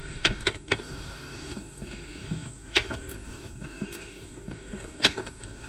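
Thin plastic cord being pushed down a fridge's defrost drain hole, rubbing and scraping against the plastic drain, with a few sharp clicks about half a second, three seconds and five seconds in, over a low steady hum.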